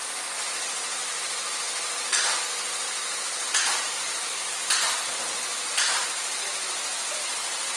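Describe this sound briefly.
A steady, loud hiss-like noise.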